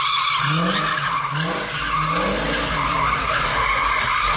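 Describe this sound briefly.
An '86 coupe spinning donuts: its engine revs in repeated rising surges while the tyres skid and screech on the pavement, the screech swelling and fading as the car circles.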